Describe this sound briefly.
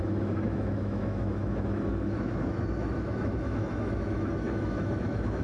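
Inside the driver's cab of a ČD class 363 electric locomotive running at speed: a steady rumble of the wheels and running gear with whining tones from the electrical equipment.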